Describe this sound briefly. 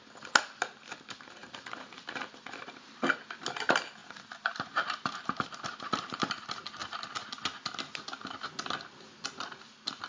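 A small screwdriver driving a 3x12 screw into a 3D-printed plastic housing: scattered clicks and taps of the screw, driver and plastic parts being handled.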